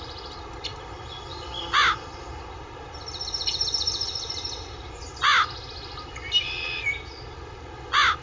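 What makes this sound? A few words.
waves and birds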